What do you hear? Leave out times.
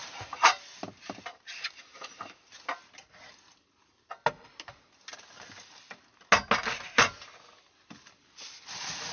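Handling noises as an electric takoyaki plate is unpacked and set up on a wooden table: irregular rustling, knocks and clicks.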